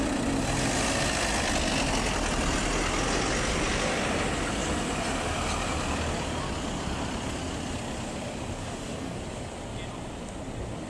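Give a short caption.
Street traffic with car engines running and vehicles driving past.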